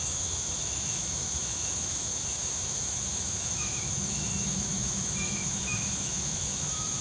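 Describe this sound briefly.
Outdoor insect chorus: a steady high-pitched drone.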